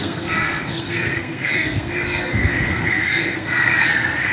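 A flock of crows cawing over and over, the calls overlapping several times a second. There is a brief low bump about halfway through.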